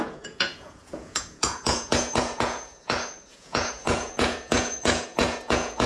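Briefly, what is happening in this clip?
Hammer blows on the metal bushing in the hub of a solid-rubber zero-turn mower wheel: a few light taps.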